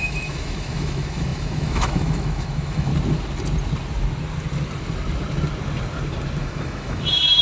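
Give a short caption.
Steady low engine and road rumble inside a moving car's cabin.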